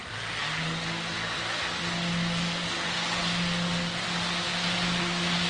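DeWalt random orbital sander running on a wet concrete countertop: a steady motor hum under a loud hiss of the pad scouring the concrete, starting just after the beginning and cutting off suddenly at the end.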